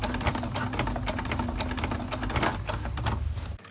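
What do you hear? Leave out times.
Electric home sewing machine stitching through layers of a quilted fabric bag, a rapid, even clatter of needle strokes over a low motor hum.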